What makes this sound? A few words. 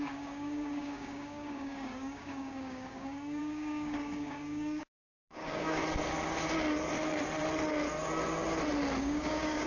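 string trimmer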